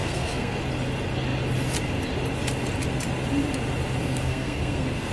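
Running noise heard inside a locomotive-hauled passenger coach at speed: a steady rumble of wheels on the rails with a low hum and a few faint clicks.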